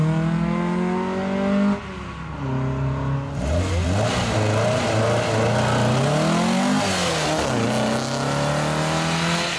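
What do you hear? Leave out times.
Racing cars at full throttle on a hillclimb course, one after another, including an air-cooled Porsche 911 and a VW Beetle: each engine revs up, drops in pitch at a gear change and climbs again. The sound breaks off abruptly several times as one car gives way to the next.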